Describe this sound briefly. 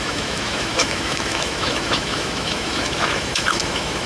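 Close-up eating sounds: a person biting into and chewing a roasted green pepper stuffed with pork. There are scattered sharp mouth clicks and smacks.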